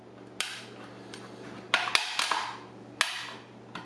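Plastic snap clips of a Seagate Expansion desktop drive's case clicking loose as the top is pried away from the base with a table knife. Several sharp clicks over light plastic scraping and handling, the loudest about two seconds in and again just after three seconds.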